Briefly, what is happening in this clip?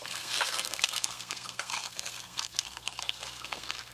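Popcorn being chewed close up.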